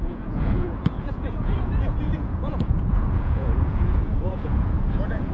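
Steady rumbling wind and movement noise on a body-worn action camera's microphone during an outdoor football match, with faint shouts from distant players and a single sharp knock about a second in.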